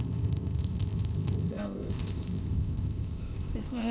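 A burning wax crayon crackling with scattered small clicks as its paper wrapper burns and wax drips, over a steady low rumble.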